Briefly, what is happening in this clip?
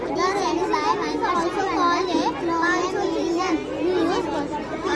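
Children's voices: a girl talking close by over a steady babble of many children speaking at once.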